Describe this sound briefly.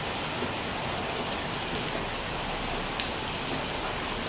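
Steady rain falling as an even hiss.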